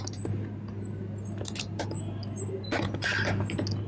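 Typing on a computer keyboard: irregular key clicks, with a louder flurry of keystrokes about three seconds in.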